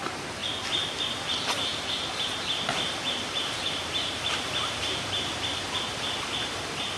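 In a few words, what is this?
chirping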